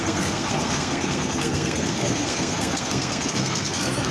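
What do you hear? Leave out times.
Engine-driven drum concrete mixer running steadily as it mixes a batch of concrete.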